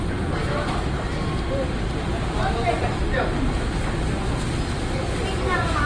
Ln., Sec., Xinsheng S. Rd. - in front of the Convenience store
in front of the Convenience store, Small alley, The old woman was calling from a public phone
Sony PCM D50 + Soundman OKM II
9 June 2012, 19:12